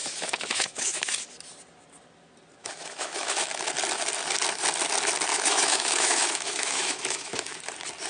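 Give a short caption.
Tissue paper crinkling and rustling as it is handled and unfolded by hand.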